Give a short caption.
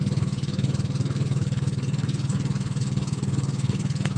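Outrigger boat's engine running steadily at cruising speed, a constant low drone with the rush of water and wind over it.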